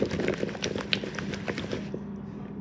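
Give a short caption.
Raw potato cubes tossed and shaken in a plastic bowl, rattling and knocking against the sides in two spells.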